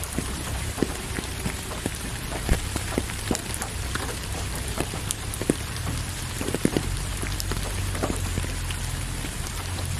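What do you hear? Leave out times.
Steady rain.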